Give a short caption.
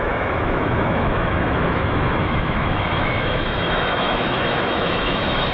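Boeing 777-300ER's twin GE90-115B turbofans passing low overhead on landing approach.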